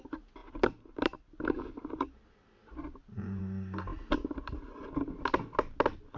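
Razor strokes cutting through lathered beard stubble, making a run of crackling, scratchy strokes. A brief steady low hum comes about halfway through.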